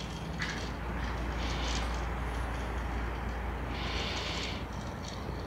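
Electric pedestal fan running, faint: a steady low hum under a soft hiss of air, with a few soft rustles.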